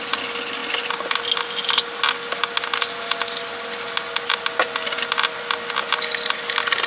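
Scattered small metal clicks and light scraping as a silencer extension is handled and fitted onto the end of an air rifle's barrel, with a faint steady hum throughout.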